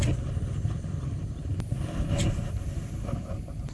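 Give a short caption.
Wind buffeting an outdoor camera microphone as a steady low rumble, with a few short clicks and knocks from handling the rod and camera.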